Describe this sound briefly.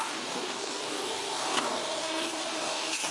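CNC plate shearing machine running through its cutting cycle on steel plate.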